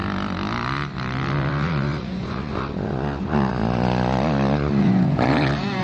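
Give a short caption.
Off-road dirt-bike engines racing on a cross-country track, revving up and dropping back again and again. At times more than one bike is heard at once.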